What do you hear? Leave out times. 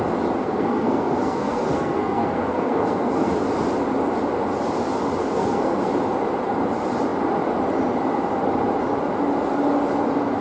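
Running noise of an electric multiple unit train heard from its driver's cab: a steady rumble of wheels on rail, with occasional faint clicks.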